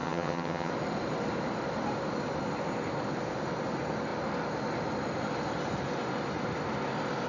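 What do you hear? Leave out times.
Class 47 diesel locomotive's Sulzer twelve-cylinder engine running as the locomotive moves through, a steady heavy drone.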